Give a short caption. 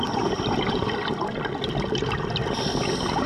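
A diver breathing through a scuba regulator underwater: a hiss on each inhale.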